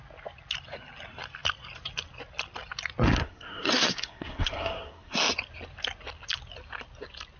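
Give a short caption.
Close-miked eating: a person chewing and biting food with wet mouth clicks and crunchy bites.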